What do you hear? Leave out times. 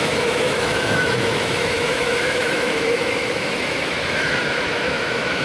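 Electric go-karts lapping an indoor track: a steady high motor whine that drifts up and down in pitch as the karts speed up and slow for the corners, over a continuous hiss of tyres on the concrete.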